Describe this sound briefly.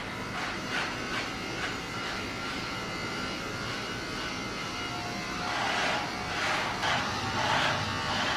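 Small electric beard trimmer buzzing steadily as it runs through a thick beard.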